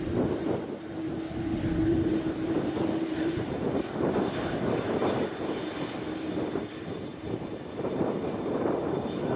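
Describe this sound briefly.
Airbus A330 jet engines whining as the airliner rolls past on the runway.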